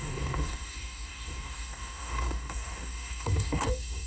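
A sip drunk from a red plastic cup full of ice, then a few sharp clicks about three and a half seconds in as the ice knocks in the cup, over a steady low background rumble.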